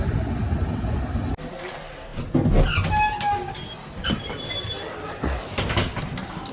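Indian Railways passenger coach running on the track, heard from an open door as a steady low rumble with wind, which cuts off about one and a half seconds in. Quieter handling knocks follow, with a thump about two and a half seconds in and a brief high squeak.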